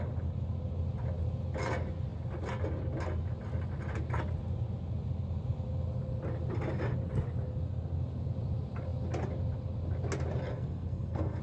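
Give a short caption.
Hyundai crawler excavator's diesel engine running steadily under load with a steady whine, while many irregular sharp cracks and knocks sound as its grapple and forks tear out brush, trees and stumps.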